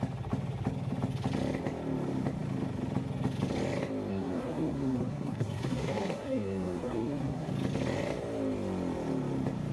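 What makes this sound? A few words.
motorcycle engine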